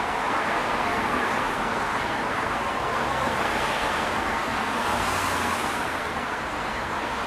대한민국 서울특별시 서초구 교보타워사거리 - Kyobo Tower Junction
Kyobo Tower Junction, Cars and motorcycle passing by
교보타워사거리, 차도 자동차 등.
5 October 2019